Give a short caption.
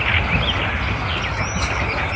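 Birds chirping and singing in many short calls, over a steady low rumble.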